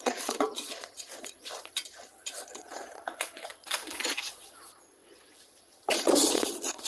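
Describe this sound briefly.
Food being prepared by hand.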